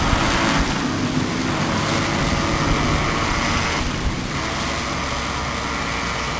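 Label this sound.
RC boat motor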